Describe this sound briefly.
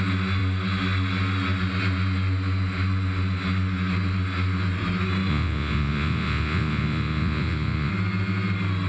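Multirotor drone's motors and propellers heard from its own onboard camera: a loud, steady buzzing hum with whining tones that drift up and down in pitch as it manoeuvres.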